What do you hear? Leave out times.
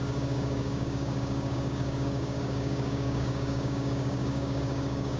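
Detroit Diesel Series 50 engine and Allison B400R automatic transmission of an Orion V transit bus, heard from inside the passenger cabin, running with a steady, unchanging drone.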